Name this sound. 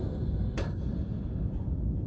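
metal clang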